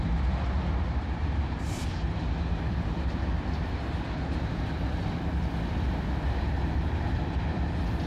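Diesel locomotive running steadily, a low engine rumble with a short hiss about two seconds in.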